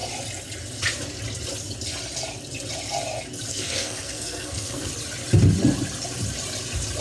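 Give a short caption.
Kitchen faucet running steadily into a stainless steel sink as dishes are rinsed under the stream, with a few knocks.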